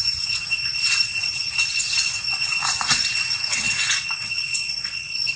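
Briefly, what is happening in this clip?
Steady high-pitched drone of insects at several pitches, with faint rustles and clicks in the grass.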